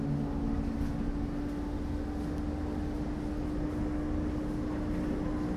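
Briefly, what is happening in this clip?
A steady low rumbling drone with one strong held humming tone, starting suddenly just after the opening and running on unchanged.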